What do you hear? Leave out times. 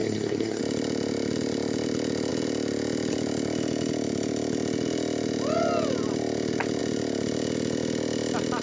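Two-stroke gasoline chainsaw running continuously.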